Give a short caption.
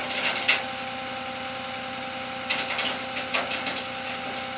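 Flatbed tow truck running with a steady mechanical hum while a pickup sits on its tilted bed.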